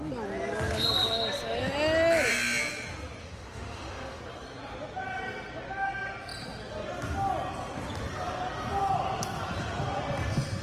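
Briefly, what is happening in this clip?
Basketball bouncing on a hardwood gym floor during play, with shouting and chatter from players and bench, echoing in a large gym.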